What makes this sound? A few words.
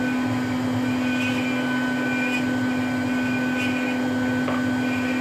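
nail gun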